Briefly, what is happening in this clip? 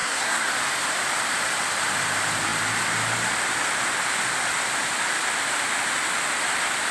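Water falling from a rock cliff and splashing onto stone: a steady, even rushing.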